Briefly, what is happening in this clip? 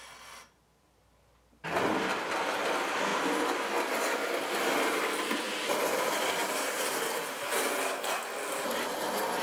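A hand truck drags a concrete countertop slab on a plywood board across a concrete floor, making a loud rolling and scraping noise.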